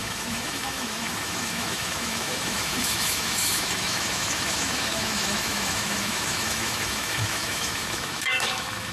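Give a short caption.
Greens and pork stir-frying in a wok: a steady sizzle, with a metal spatula scraping and clanking against the wok in irregular bursts.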